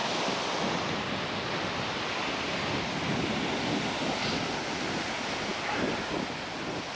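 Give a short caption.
Surf washing steadily onto the beach, with wind buffeting the microphone.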